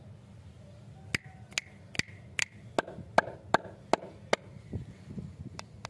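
Fingertips tapping on paper-wrapped lollipop candies in a run of about nine sharp, evenly spaced taps, a little over two a second, then lighter taps near the end.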